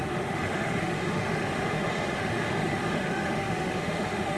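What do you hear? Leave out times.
Caterpillar 972M wheel loader's diesel engine running steadily as the machine works.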